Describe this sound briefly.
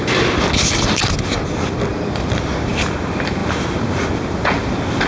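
Footsteps and handling noise from a handheld camera being carried and swung about: scattered clicks and rustles.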